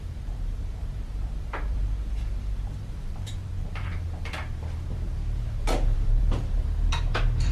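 Scattered metallic clicks and knocks of a bicycle and tools being handled during brake-pad work, the loudest about five and a half seconds in and a quick run of clicks near the end, over a steady low hum.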